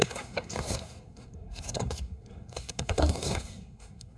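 Paper pages of a printed instruction manual being turned by hand: several short rustles.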